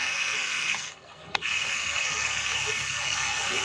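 Electric drive motors of a large remote-control Komatsu PC210-10 excavator model whirring steadily as the boom is raised. They stop for a moment about a second in, a sharp click sounds, and they run again.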